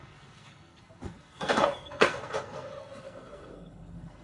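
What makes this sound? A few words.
cardboard box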